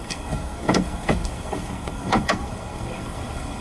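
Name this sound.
dashboard trim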